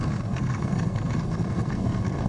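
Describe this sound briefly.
Steady cabin noise inside a Boeing 777-300ER in its climb: the even hum of its GE90-115B turbofans mixed with airflow over the fuselage, deepest and strongest low down, with no changes.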